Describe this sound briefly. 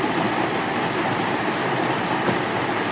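A steady, even rushing background noise.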